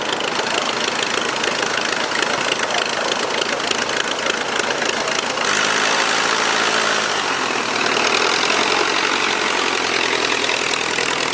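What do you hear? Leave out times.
Vintage light-aircraft piston engines idling on the ground, mainly a de Havilland Tiger Moth biplane's engine just after start-up, a steady rapid beat.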